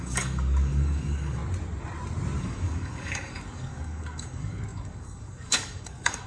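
Low rumble of the phone microphone being handled, with a few sharp clicks and taps from a telescopic fishing rod being handled and set down on a tile floor: one click early, then two close together near the end.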